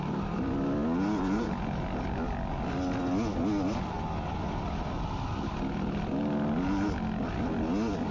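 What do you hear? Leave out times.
Motorcycle engine running under riding load, its pitch swinging up and down in repeated quick revs as the throttle is worked, over a steady rushing noise.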